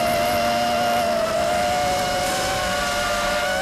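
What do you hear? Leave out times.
Walkera Furious 215 racing quadcopter's four 2500KV brushless motors spinning 5-inch three-blade props: a buzzing whine of several close pitches that rises and falls with throttle.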